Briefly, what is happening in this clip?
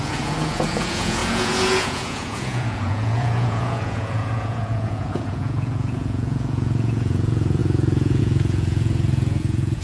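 A motor vehicle engine runs close by as a steady low drone.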